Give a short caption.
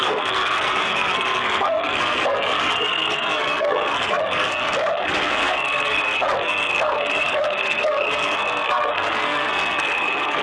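Vacuum cleaner running with a steady whine, while two dogs bark and yip at it in short calls scattered through.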